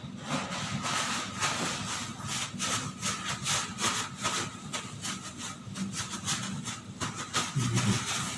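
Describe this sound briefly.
Paper tissue rustling and crinkling in a dense run of soft crackles as it is rubbed over a chrome tap and over hands.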